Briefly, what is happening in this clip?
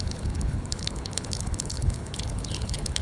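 A man urinating against a wall.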